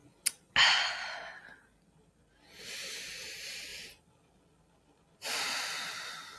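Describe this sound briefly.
A woman breathing into a close microphone after a sip of tea: a small mouth click.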